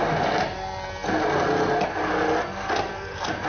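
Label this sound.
immersion blender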